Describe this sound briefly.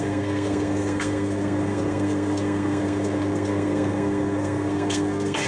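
Hotpoint HF8B593 washing machine in the cool-down stage of its 90°C cotton wash, running with a steady low hum and the sound of moving water. Irregular clicks and drips come through now and then.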